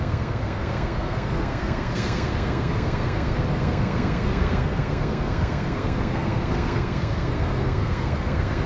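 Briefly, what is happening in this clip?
Steady background noise of a large exhibition hall, heaviest in the low end, with faint voices in the background.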